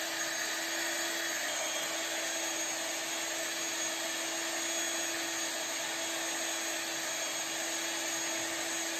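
Electric hand mixer running at a steady speed with an even motor whine, its beaters whipping cream in a steel bowl.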